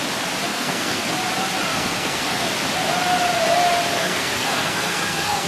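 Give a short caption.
Small rocky stream cascading over boulders, a steady rush of white water.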